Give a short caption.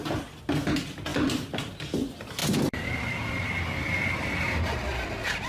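Knocks and taps, a short silent gap, more knocks.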